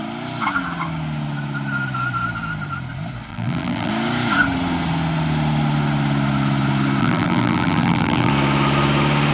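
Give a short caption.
Volkswagen Jetta 1.9 TDI four-cylinder diesel revved hard for a burnout, its front tyres spinning on plywood.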